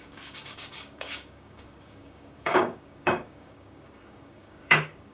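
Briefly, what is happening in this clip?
A wooden part being hand-sanded with a sheet of sandpaper.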